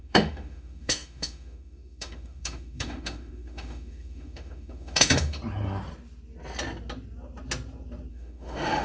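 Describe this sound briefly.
Socket wrench with a long extension clinking and knocking against metal as it is worked onto bolts: irregular sharp clicks and taps.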